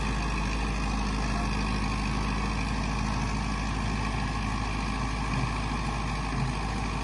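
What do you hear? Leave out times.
Kubota tractor's diesel engine running steadily at low speed as it pulls a cassava planter along the ridges.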